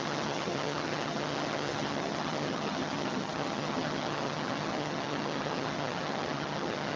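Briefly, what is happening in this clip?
Swollen river in flood, its churning floodwater rushing past in a steady, unbroken roar.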